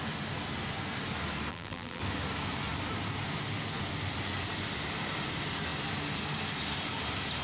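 Steady background traffic rumble, with a few faint high chirps in the middle and again near the end.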